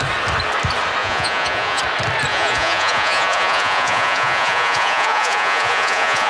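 Arena crowd noise at a basketball game, with a basketball being dribbled on the hardwood court.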